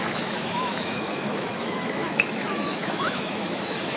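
Outdoor ambience: a steady hiss with a few short, faint squeaky chirps and one sharp click about two and a half seconds in.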